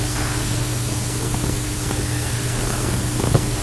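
Steady low electrical hum of room tone with a faint hiss and a few faint clicks, during a silent pause.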